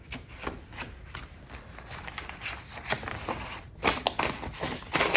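Paper US dollar bills rustling as a stack of banknotes is handled and fanned through by hand: a run of soft, quick rustles that grows denser and louder about three and a half seconds in.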